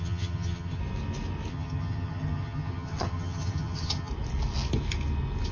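Hand tools being handled: two sharp metal clicks about a second and a half apart, from pliers worked on a thin wire, among faint handling ticks over a low steady hum.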